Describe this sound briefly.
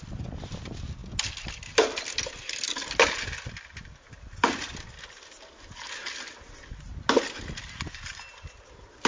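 Hatchet chopping dry branches on a wooden stump.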